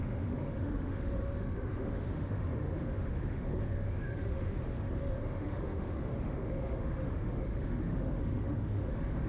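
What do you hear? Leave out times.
BNSF freight train rolling past close by, its cars making a loud steady rumble with a thin, steady squeal from the wheels and occasional sharp clacks.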